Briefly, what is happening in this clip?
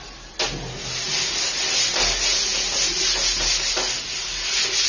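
Whiteboard being wiped with an eraser.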